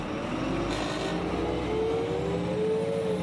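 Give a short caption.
Karosa B951E city bus's diesel engine idling steadily.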